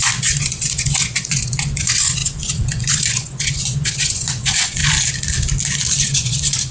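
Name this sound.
aluminium foil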